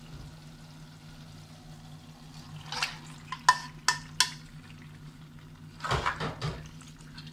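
A few sharp clinks of a spoon knocking against a bowl as raw chicken pieces, liver and gizzard are scraped out, then a short soft wet rush as the meat drops into a clay pot of gravy. A faint steady low hum runs underneath.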